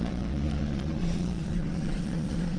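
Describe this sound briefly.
Nitehawk street sweeper truck on an Isuzu cabover chassis running while it sweeps: a loud, steady drone holds at one pitch, with a deeper engine rumble rising and falling underneath as the truck moves.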